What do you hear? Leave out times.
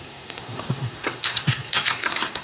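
Computer keyboard typing.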